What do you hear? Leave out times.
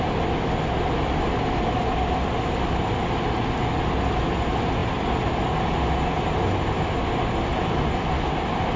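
Kobe Municipal Subway 6000 series train heard from inside the car, running at a steady speed through a tunnel: a continuous rumble of wheels on rail with a steady hum.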